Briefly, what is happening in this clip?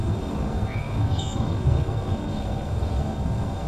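Outdoor ambience.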